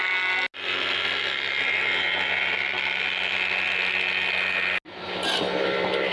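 Electric woodworking machinery running steadily, a motor hum under a dense whir. The sound cuts out abruptly about half a second in and again near the end, and after the second cut it turns rougher, with a few short scraping hits as a wooden board is worked against the turning drum.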